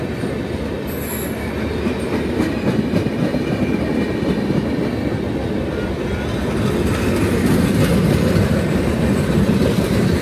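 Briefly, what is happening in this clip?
Express train passenger coaches rolling past close by.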